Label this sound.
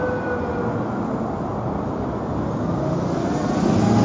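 police siren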